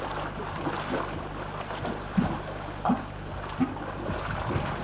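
Steaming collapse crater in a geothermal field: a steady hissing rush, with three short gurgling pops in the middle, less than a second apart.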